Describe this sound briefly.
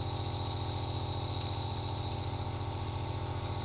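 Compressor nebulizer running steadily: a low motor hum under a high hiss of air and mist through the face mask.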